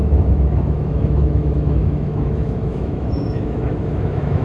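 MTR M-Train electric multiple unit heard from inside the carriage, running with a steady low hum and rumble as it draws into a station. A faint, brief high squeak comes about three and a half seconds in.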